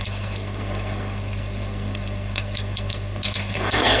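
Light metal clicks from the Mamiya-Sekor C 127mm lens's housing and shutter assembly being handled in gloved hands as the part is taken off. One click comes near the start and a quick run of small clicks about two and a half seconds in, followed by a brief soft rustle near the end.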